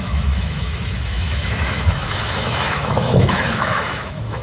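A car sliding through a snowy corner: a steady hiss with a low rumble underneath that swells about two seconds in, and a single sharp knock a little past three seconds.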